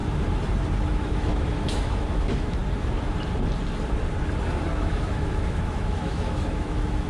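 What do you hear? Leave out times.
Moving walkway running: a steady low mechanical rumble with a faint hum that comes and goes and a few light clicks.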